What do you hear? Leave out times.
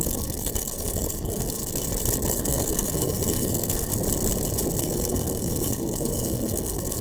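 A motor vehicle's engine running steadily at low speed over a rough, rocky dirt track, with a continuous low rumble and a few sharp jolts.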